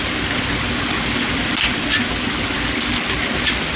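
Caulking gun dispensing a bead of construction adhesive: a handful of sharp clicks from its trigger and plunger, the loudest nearly two seconds in, over a faint steady hum.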